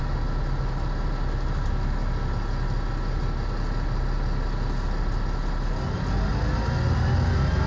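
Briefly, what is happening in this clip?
VDL Ambassador 200 city bus heard from inside the cabin, its engine and drivetrain making a noise called very bad.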